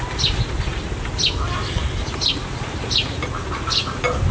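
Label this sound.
animal chirp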